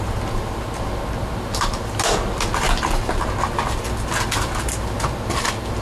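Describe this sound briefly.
Light clicks and taps of a trading-card box and its packs being handled.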